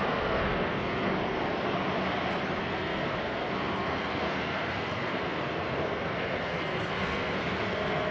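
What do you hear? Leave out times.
Airbus A350-900's Rolls-Royce Trent XWB turbofans running at low taxi power as the airliner taxis, a steady jet rush with a faint whine that neither rises nor falls.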